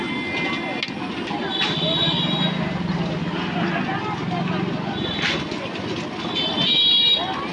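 Street traffic with vehicle horns honking a few times over a steady low rumble.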